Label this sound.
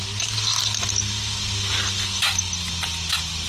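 engine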